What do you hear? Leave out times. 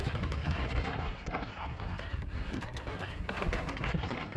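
Wind rushing over the microphone of an e-mountain bike descending a rough trail at race speed, with tyres running over loose stones and constant rattles and knocks from the bike.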